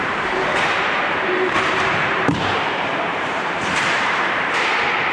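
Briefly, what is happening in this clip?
Ice hockey skates scraping and hissing on the ice, with stick and puck clacks.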